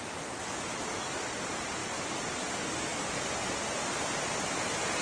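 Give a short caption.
Mountain stream rushing over boulders in rapids: a steady, even rush of water that grows slightly louder.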